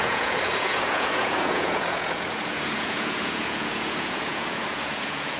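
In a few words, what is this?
aircraft engine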